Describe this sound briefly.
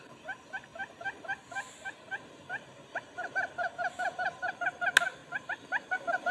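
Barred buttonquail calls.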